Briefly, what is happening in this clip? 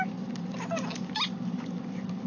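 Elmer's glow-in-the-dark glue bottle being squeezed out, air and glue forced through its nozzle in several short, squeaky squeals that bend up and down in pitch, like a pig's squeal or a fart. The bottle is being squeezed nearly empty.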